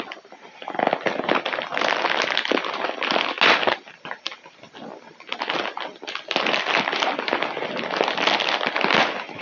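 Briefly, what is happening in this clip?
Plastic packaging being torn open and crinkled by hand: irregular bursts of rustling and crackling, broken by short pauses and a few sharp snaps.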